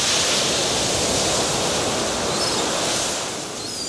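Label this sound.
ocean waves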